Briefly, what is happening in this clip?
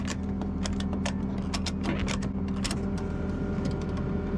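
Ratchet tie-down strap being cranked tight to secure a car's wheel to a flatbed tow truck, its ratchet clicking in repeated runs of sharp clicks. Under it a truck engine runs steadily.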